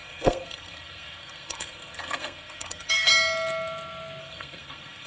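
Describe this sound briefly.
Water boiling steadily in a nonstick pan while blocks of instant noodles are dropped in, with a few small knocks.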